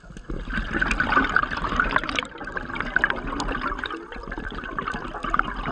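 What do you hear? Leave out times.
Scuba diver breathing through a regulator underwater.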